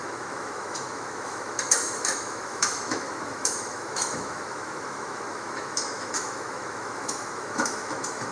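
About a dozen sharp, irregularly spaced metallic clicks and taps as hand tools and hardware are handled at an aluminum jon boat's transom, over a steady background hiss.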